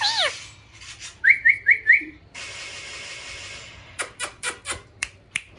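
Indian ringneck parakeet calling: one falling squawk at the start, then four quick rising whistled chirps. After a short hiss, a run of sharp snapping sounds comes near the end as the bird flaps its wings.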